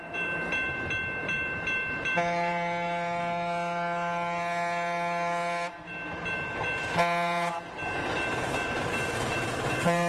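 Train horn sounding a chord in several blasts over the rumble of a moving train: a short blast, a quick run of short toots, a long blast of several seconds, another short blast, then a final blast that falls in pitch near the end.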